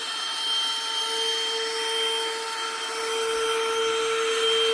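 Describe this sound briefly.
A child's toy vacuum cleaner running.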